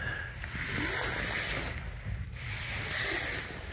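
Icy pond water and slush sloshing as a small glass jar is dipped into a hole in the ice and scooped full, a soft watery rustle in two bouts, about a second in and again near three seconds.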